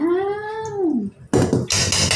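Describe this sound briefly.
Glass bowl and dishes knocking and clinking on a kitchen counter in a string of short, irregular clatters.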